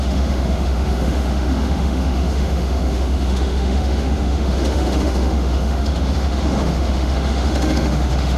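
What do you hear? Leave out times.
Diesel engine of a road roller (soil compactor) running steadily, with a deep, even hum and no change in pace.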